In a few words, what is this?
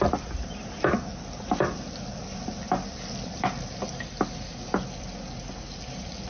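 cooking utensils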